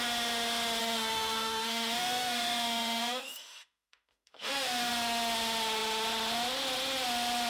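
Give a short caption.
Bosch GSB 12V-30 12-volt cordless hammer drill running at high speed in hammer mode, boring a 6 mm masonry bit into a concrete block.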